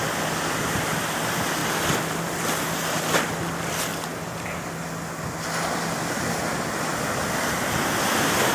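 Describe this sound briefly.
Sea surf breaking and washing up the beach.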